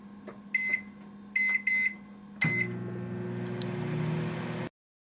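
A 700-watt microwave oven's keypad beeping four times as the time is set, then the oven starting up and running with a steady hum that cuts off suddenly about four and a half seconds in.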